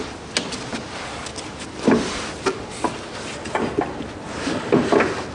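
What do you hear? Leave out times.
Irregular clicks, knocks and rubbing scrapes as the drive belt is worked off the power steering pump pulley in a Daewoo Matiz engine bay.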